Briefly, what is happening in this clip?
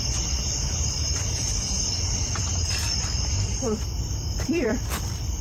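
Crickets chirping in a steady, high-pitched chorus.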